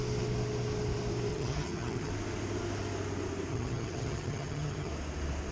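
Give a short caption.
Boat engine running steadily under way, with wind and water rushing past.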